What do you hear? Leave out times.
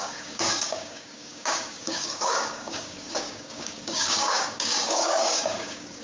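Metal spatula scraping and clinking against a metal kadhai as a thick, half-cooked vegetable mixture is stirred, in many irregular strokes.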